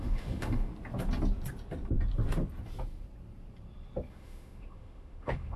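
Scattered light knocks and clicks from rods, reels and catch being handled aboard a small fishing boat, the loudest about one and a half seconds in.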